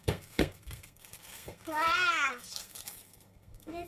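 Small plastic Lego pieces being handled, with crinkling and a few sharp clicks in the first second. About two seconds in, a child's voice makes one drawn-out sound that rises and falls in pitch.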